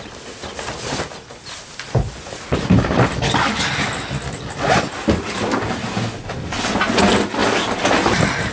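Fabric rustling and objects being handled, with irregular soft knocks; the loudest knocks come about two and a half seconds in and again about six and a half seconds in.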